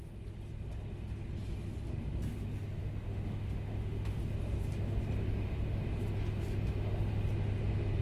Ankunft Olten Ansage in der Eisenbahn
Ankunftsansage im Eisenbahnwagon, Olten, Durchsagen der Anschlussverbindungen und Weiterfahrt
Trimbach, Schweiz, 10 June 2011, 10:15